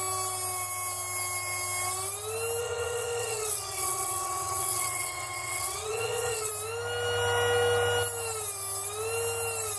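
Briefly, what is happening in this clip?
Air-powered pencil die grinder running at high speed with a whine, its pitch dipping and recovering again and again as the grinding point is fed into the spinning spindle register of a Sherline micro lathe to grind out chuck runout.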